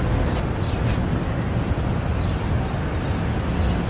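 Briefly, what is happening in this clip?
Steady outdoor background noise, a low rumble, with faint bird chirps here and there.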